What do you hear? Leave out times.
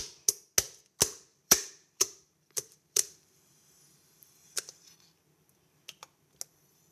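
Hand slapping and patting a flat sheet of iceberg slime.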